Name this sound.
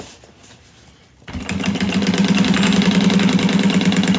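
sewing machine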